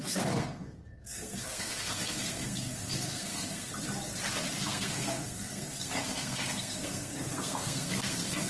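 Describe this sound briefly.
Kitchen tap running into a stainless-steel sink while wood ear mushrooms are rinsed by hand under the stream.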